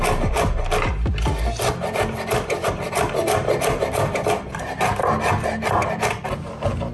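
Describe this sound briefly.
Chef's knife chopping pecans on a wooden cutting board.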